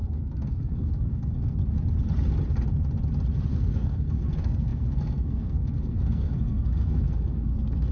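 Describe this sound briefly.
Steady low rumble of a car driving on a dirt road, heard from inside the cabin: tyre and engine noise.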